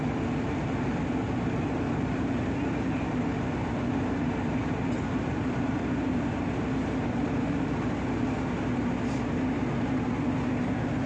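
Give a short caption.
Ship's engine running steadily: a constant low mechanical rumble with an even hum.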